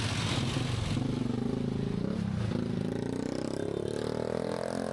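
A motor vehicle's engine running close by in street traffic, climbing steadily in pitch as it accelerates over the last few seconds.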